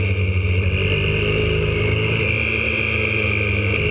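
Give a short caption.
Onboard sound of a YCF 125cc four-stroke single-cylinder pit bike engine at racing speed.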